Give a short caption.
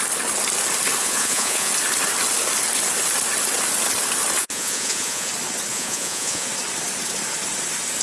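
A small rocky forest stream running, a steady rush of water.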